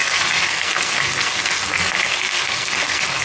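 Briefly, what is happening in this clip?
Spice-coated fish pieces shallow-frying in hot oil on a low flame.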